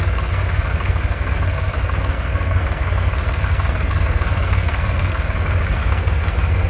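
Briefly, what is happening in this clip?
Claas Crop Tiger 40 combine harvester running at work, a loud steady engine and machinery drone.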